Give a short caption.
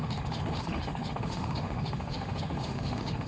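Insects chirping: a fast, even pulsing with a steady high-pitched tone over a low, steady rumble.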